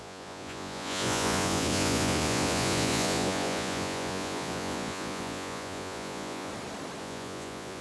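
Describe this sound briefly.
Ocean surf washing with a steady rush, with wind on the microphone.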